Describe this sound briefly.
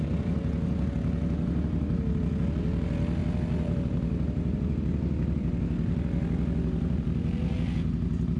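ATV engine running hard in deep mud, revving up and down several times as the quad churns through.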